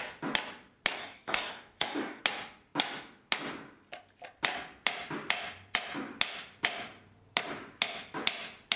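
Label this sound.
hammer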